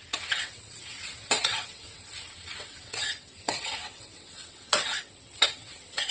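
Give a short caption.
Arbi (taro root) pieces frying in a kadhai with a faint steady sizzle, while a metal spatula scrapes and clinks against the pan.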